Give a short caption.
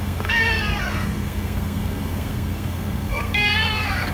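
Domestic tabby cat howling.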